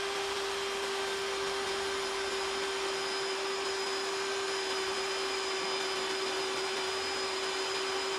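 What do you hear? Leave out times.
Mollar CD12300 12 V brushless cordless drill on its low speed (speed 1), boring through steel angle iron dry, without cutting oil: a steady, unbroken whine at one held pitch.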